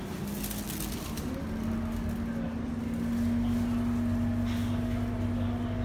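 A city bus's engine and running gear heard from inside the cabin while it drives: a steady low hum whose pitch steps up about one and a half seconds in, as the bus gathers speed, with a brief clatter in the first second.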